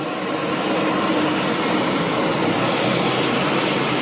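Steady, even rushing noise of jet aircraft running on an airport apron, with a faint hum.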